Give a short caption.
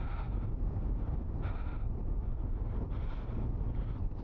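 Motorcycle engine running steadily while under way.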